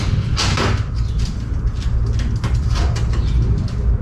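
Flat 16-gauge steel cut-out pieces sliding and clinking on a steel worktable as they are picked up and bent by hand: a short scrape about half a second in, then scattered light clicks and taps. A steady low hum runs underneath.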